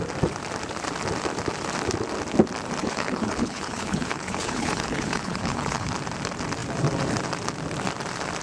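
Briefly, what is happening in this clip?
Shallow muddy water splashing and sloshing as hands and feet churn through it, a steady rain-like patter.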